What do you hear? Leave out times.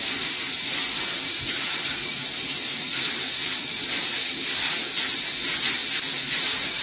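Hands in plastic gloves rolling and pressing minced-meat meatball mixture.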